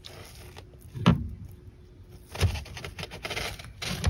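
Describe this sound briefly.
Savanna monitor biting and tugging at a hornworm held in plastic feeding tongs: faint, irregular crunching and scraping clicks.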